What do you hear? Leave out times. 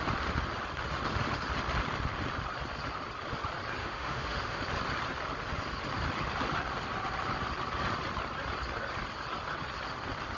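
Steady rushing noise of a Vande Bharat Express electric train set running at speed: wheels on the rails and air streaming past, heard alongside the coaches.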